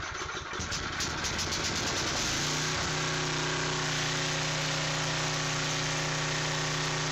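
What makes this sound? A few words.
generator engine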